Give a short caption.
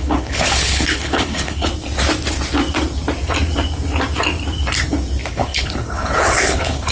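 Close-up eating sounds of a person eating rice and chicken curry by hand: wet, irregular chewing and the squish of fingers mixing rice.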